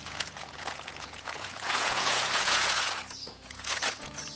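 Aluminium foil crinkling and rustling as it is pulled open by hand, loudest for about a second around the middle.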